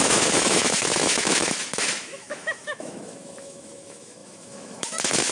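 Diwali firecrackers crackling and fizzing in a dense spray of pops. The crackle dies down about one and a half seconds in; a sharp bang about four and a half seconds in is followed by more dense crackling.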